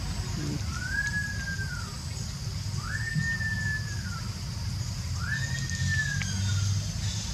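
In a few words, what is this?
monkey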